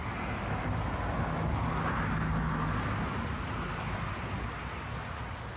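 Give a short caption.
Motorised Lego City passenger train running over plastic track.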